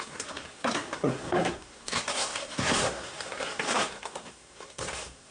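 White foam packing blocks being lifted out of a cardboard box: scraping, rubbing and rustling of foam against cardboard in irregular short bursts, with a brief lull in the second half.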